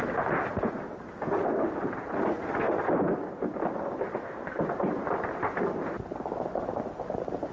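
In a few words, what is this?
horse hooves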